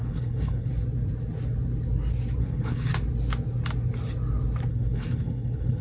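Soft taps and paper rustles from foam sponge stamps being pressed by hand onto an art journal page, with a few sharper clicks about two and a half to three and a half seconds in, over a steady low hum.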